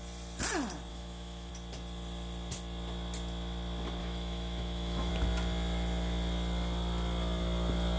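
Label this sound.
impact wrench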